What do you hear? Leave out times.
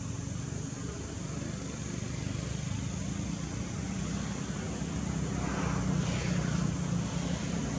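Outdoor background noise: a steady low rumble like distant road traffic under a constant high hiss.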